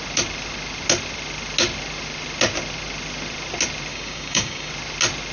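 Metal buttons of a push-button combination padlock clicking as they are pressed one after another, seven sharp clicks about every two-thirds of a second. The buttons are being tested in turn while the shackle is held under tension, to find the one that binds.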